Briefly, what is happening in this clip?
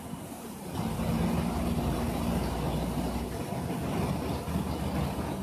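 Tap water running from a flexible spout into a stainless steel bowl of pufferfish flesh while gloved hands rinse and stir the pieces.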